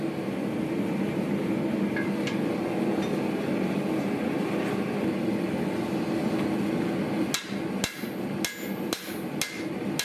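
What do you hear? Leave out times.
Hand hammer striking a red-hot steel bowie knife blade on an anvil.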